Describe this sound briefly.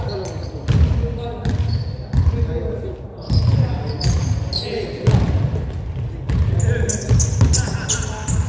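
Basketballs bouncing on a hardwood gym floor with players' footsteps, short high shoe squeaks and players' shouts, all echoing in a large gym.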